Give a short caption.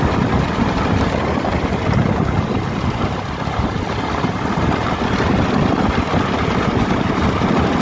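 Steady wind rush on the microphone of a moving motorbike, with road and engine noise of the ride beneath it.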